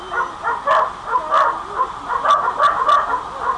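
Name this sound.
dog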